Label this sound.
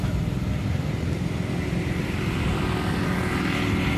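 engine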